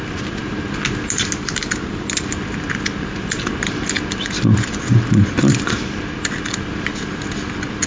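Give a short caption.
A thick steel pick clicking and scraping inside the keyway of an old warded padlock, in scattered, irregular ticks. The pick is being pressed against the padlock's fixed inner elements to try to turn the mechanism open without a key.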